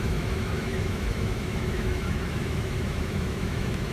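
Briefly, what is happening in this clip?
Airport apron noise: a steady low engine rumble.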